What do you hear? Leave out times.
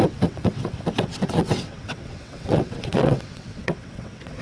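Steaks sizzling on a grill over a crackling campfire.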